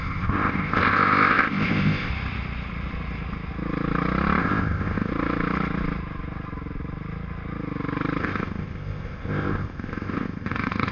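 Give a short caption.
Dirt bike engine riding a rough trail, its pitch rising and falling as the throttle opens and closes.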